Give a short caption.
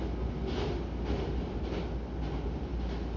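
Hankyu 9300 series electric train running at speed, heard inside the car by the doors: a steady low rumble of wheels on rail with scattered sharp clicks from the wheels and track, as it crosses a river bridge.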